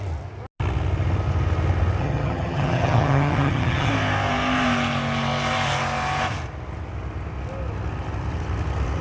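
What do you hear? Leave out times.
Lifted mud-bogging pickup trucks' engines revving hard in a mud bog, the pitch climbing and falling over and over as the throttle is worked.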